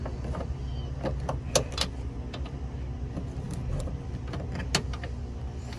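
Scattered, irregular metallic clicks and clinks of hand tools and a battery hold-down bracket being fitted, over a steady low hum.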